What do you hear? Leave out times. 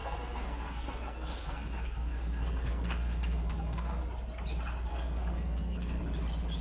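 Heavy diesel engines of a Caterpillar excavator and a Hino dump truck running as a steady low rumble.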